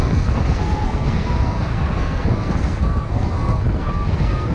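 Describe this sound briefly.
Airflow buffeting the microphone in a steady, loud rumble during a paraglider flight.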